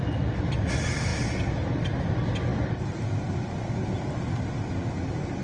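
Steady low rumble of motor vehicles, with a brief hiss about half a second in.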